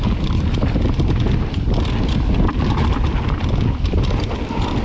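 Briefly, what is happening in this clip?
Wind buffeting an action camera's microphone on a mountain bike riding a dirt trail, with a steady low rumble and the crunch and rattle of knobby tyres over gravel and loose stones.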